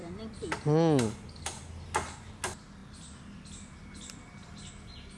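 Green chillies being picked by hand from the plant: several sharp snaps as stems break, then softer rustling of leaves. A brief voiced sound, the loudest thing here, comes about half a second in.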